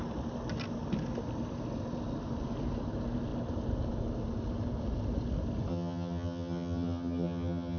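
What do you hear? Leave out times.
Steady outdoor background noise.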